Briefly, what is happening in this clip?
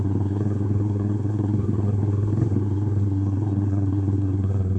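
Kawasaki Ninja 650's parallel-twin engine running at steady, near-constant revs.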